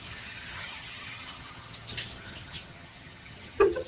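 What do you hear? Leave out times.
Shower spray running steadily over hair as dye is rinsed out.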